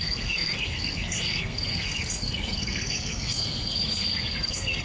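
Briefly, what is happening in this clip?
A steady high-pitched insect trill, with many short bird chirps scattered throughout, over a steady low background rumble.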